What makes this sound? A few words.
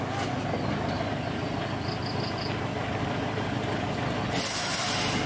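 metal parts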